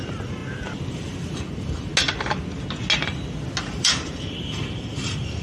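Wind rumbling on a handheld phone's microphone, with three sharp knocks about a second apart in the middle.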